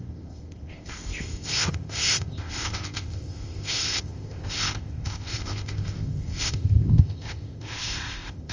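Aerosol spray lubricant squirted in a series of short hissing bursts through its red straw onto the armature bearings of a disassembled electric wood-cutting saw. A dull knock comes about seven seconds in.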